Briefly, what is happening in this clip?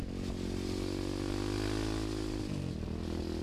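Husqvarna 630 supermoto's single-cylinder four-stroke engine, heard on board, running hard through bends: its note falls sharply and climbs again several times as the throttle is closed and reopened.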